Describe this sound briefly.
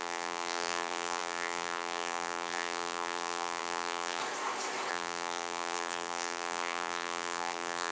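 Steady hiss of background noise, even and unchanging.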